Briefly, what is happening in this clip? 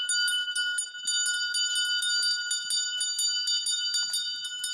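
A bell rung rapidly and without pause, quick repeated strokes over several steady ringing tones: a school bell calling the pupils in to class.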